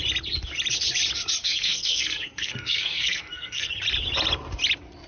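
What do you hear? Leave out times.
Budgerigars in a nest box giving rapid, high chirping calls with no break, the begging calls of chicks as their parents feed them.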